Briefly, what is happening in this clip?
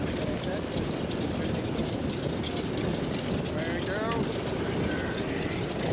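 Douglas C-47's Pratt & Whitney R-1830 radial piston engine idling on the ground with a steady propeller drone. Voices call out faintly over it a few times.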